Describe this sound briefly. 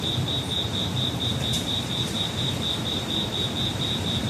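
An insect's steady, evenly pulsed high trill, with a low, even background noise beneath it.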